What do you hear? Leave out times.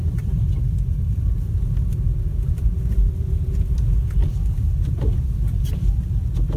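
Car driving on a snow-covered road, heard from inside the cabin: a steady low rumble of engine and tyres, with scattered light clicks and knocks.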